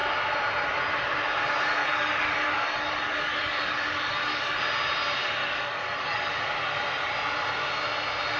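Boeing 767-300ER's twin turbofan jet engines running steadily as the airliner moves slowly along the runway. It is a continuous roar with steady whining tones in it, which grows a little louder near the end.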